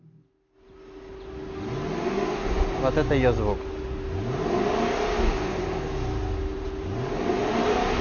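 Infiniti FX50S's stock V8 exhaust, without the active sound system, revved several times from idle, the pitch rising and falling with each rev. It starts about half a second in and stops just before the end.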